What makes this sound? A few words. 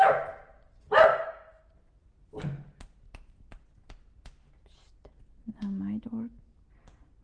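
dog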